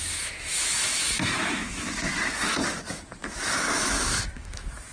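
Handling noise: the phone's microphone rubbing and scraping against a surface, with a few sharp knocks.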